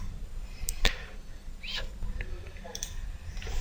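Computer mouse clicking, several separate clicks a second or so apart, over a steady low hum.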